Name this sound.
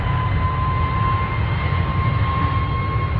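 jet engine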